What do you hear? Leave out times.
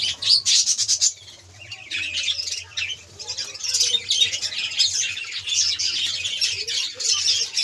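A large flock of budgerigars chattering continuously: a dense, busy mix of quick warbles, chirps and squawks from many birds at once.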